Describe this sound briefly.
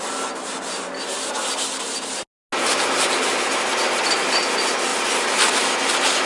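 Hand sanding the painted steel trunk lid with an abrasive pad.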